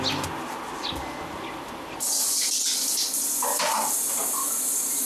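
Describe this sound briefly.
Kitchen tap running into the sink, with crockery clinking and knocking under the water, one knock louder than the rest.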